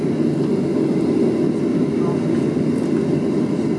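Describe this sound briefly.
Steady cabin noise of a Boeing 737-300 taxiing, its CFM56 turbofan engines running at idle, heard from inside the cabin by a window over the wing: an even low rumble with no change in level.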